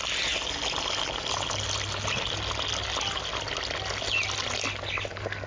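Water poured in a steady stream from a metal pitcher into a clay pot of hot, steaming meat curry, splashing into the gravy.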